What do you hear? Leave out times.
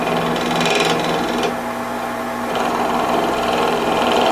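Rikon 70-100 mini wood lathe's half-horsepower motor running with a steady hum, the blank spinning between centres.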